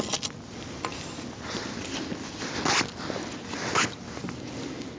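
Short rustles and clicks of an angler handling his pole rig and tackle, the two loudest about three and four seconds in.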